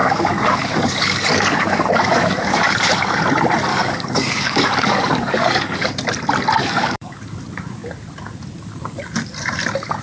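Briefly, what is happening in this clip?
Water sloshing and lapping against a small wooden outrigger canoe while a hand line is worked over the side.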